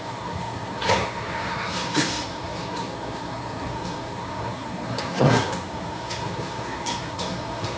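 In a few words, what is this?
charge connector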